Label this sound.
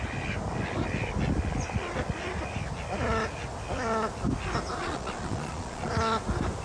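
duck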